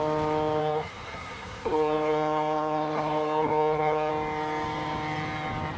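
Multi-chime railroad air horn sounding two blasts, a shorter one and then a long one of about four seconds. Under the horn is the rumble of a passing train.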